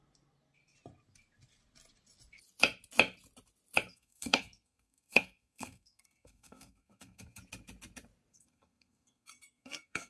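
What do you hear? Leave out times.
Chef's knife chopping celery on a wooden cutting board.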